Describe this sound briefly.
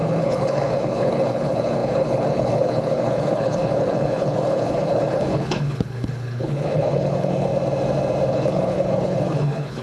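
A metal trimming tool scraping the bottom of a leather-hard clay bowl as it turns on an electric potter's wheel, a steady grating hiss over the low hum of the wheel motor.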